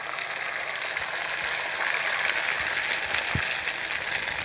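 Turkey eggs sizzling in hot oil as they land in a wok of fried onion, tomato and green chilli, a steady hiss, with a light knock near the end.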